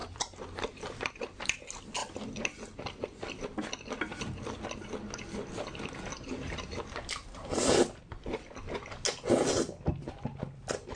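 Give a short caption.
Close-miked eating sounds: steady wet chewing and biting.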